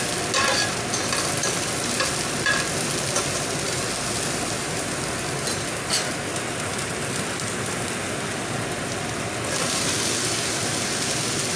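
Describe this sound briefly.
Vegetables sizzling in hot sesame oil in a nonstick frying pan as a spatula stir-fries them, with sharp scrapes and taps of the spatula against the pan.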